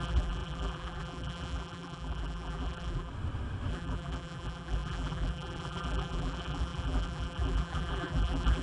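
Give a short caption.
Wind rushing and buffeting over the microphone on a moving Peugeot Metropolis 400cc scooter, with the scooter's engine running underneath.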